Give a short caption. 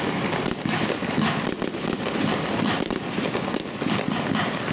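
Fireworks going off in rapid succession.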